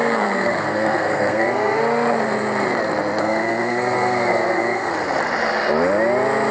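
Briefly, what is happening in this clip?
Stihl FS 55 brush cutter's two-stroke engine running at high revs while cutting tall grass and weeds.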